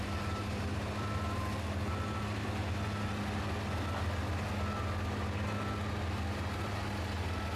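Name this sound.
heavy machinery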